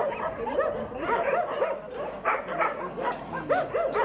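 Dogs barking and yelping in quick, overlapping barks.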